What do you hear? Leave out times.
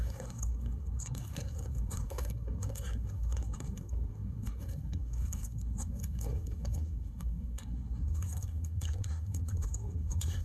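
Snap-off utility knife blade shaving a bar of white soap: a quick, irregular run of crisp scraping crunches as curls and crumbs peel off, over a low rumble.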